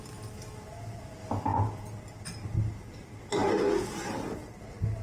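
Soaked rice poured from a bowl into hot stock in a metal pot, then a metal spoon stirring it, with a short scraping swirl about three and a half seconds in.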